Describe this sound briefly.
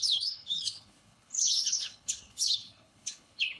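Oriental magpie-robins calling again and again: short, sharp chips and brief curling whistles, as two birds fight.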